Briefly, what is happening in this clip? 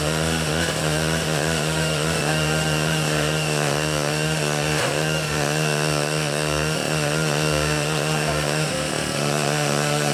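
Small 5 HP engine of a CY80 mini rotary tiller running steadily under load while its rotary blades work the soil, the note wavering slightly as the load changes.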